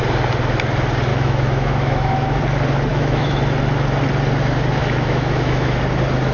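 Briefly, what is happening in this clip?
Small motorcycle engine running steadily while riding through floodwater, with the hiss and splash of water sprayed up by the front wheel.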